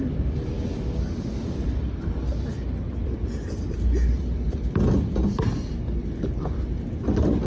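A basketball bouncing twice on a paved driveway, sharp bounces about four and a half and five and a half seconds in, with another knock near the end, over a low steady outdoor rumble.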